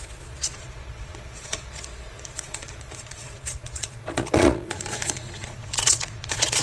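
Handling of a metal paper-craft cutting die in its plastic packaging: one sharp knock about four and a half seconds in, then a few lighter clicks and rattles.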